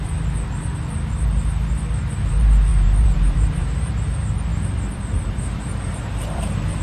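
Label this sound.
engine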